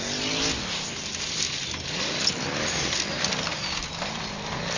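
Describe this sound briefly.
Formula Offroad buggy's engine revving hard up and down again and again as it drives on loose sand, with several loud bursts of harsh noise as it powers up slopes.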